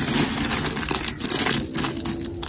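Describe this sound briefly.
Fingers crushing and snapping thin, crunchy flakes of shaved green soap, a dense, irregular run of small crisp crackles and snaps.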